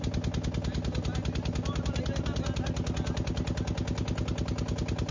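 Motorboat engine running steadily close by, with a fast, even putter.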